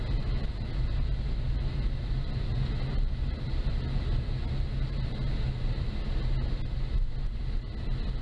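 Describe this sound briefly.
Steady road and engine noise inside a moving car's cabin: a low rumble with a faint, steady high whine.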